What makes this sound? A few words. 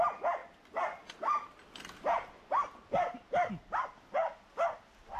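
dog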